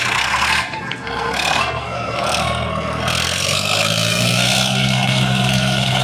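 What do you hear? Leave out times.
Swaraj tractor diesel engines straining at full load in a tug-of-war pull, with black exhaust smoke showing the heavy load.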